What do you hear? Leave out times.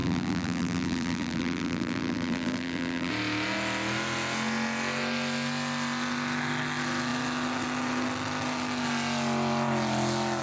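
Hot rod pulling tractor's V-8 engine running hard while pulling a weight-transfer sled.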